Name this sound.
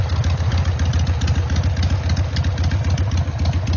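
motorcycle engine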